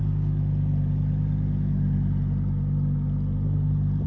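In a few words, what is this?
car engine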